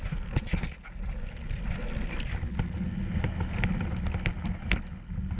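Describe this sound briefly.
Riding noise from a camera mounted on a fat-tyre mountain bike going down a snowy trail: a steady low rumble of buffeting and vibration, with frequent sharp rattles and knocks as the bike goes over bumps.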